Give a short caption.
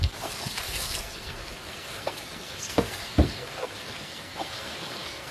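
Chickens clucking.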